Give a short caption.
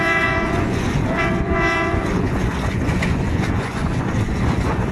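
GRU 20 diesel locomotive hauling a passenger train, heard from the coach right behind it: a steady rush of engine, wheels on rails and wind.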